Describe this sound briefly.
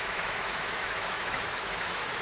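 Steady rushing of running water, an even hiss that does not change.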